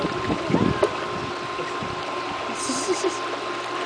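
Water splashing and lapping in a small pool as people move in it, with a brief sharper splash about three seconds in, over a steady hum from the pool's pump.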